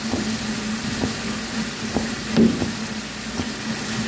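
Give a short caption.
Pancit canton noodles simmering in sauce in a nonstick wok, bubbling and sizzling as a wooden spatula stirs and tosses them.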